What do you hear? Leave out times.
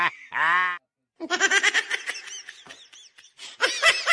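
High-pitched laughter in three bouts of quick, repeated giggles.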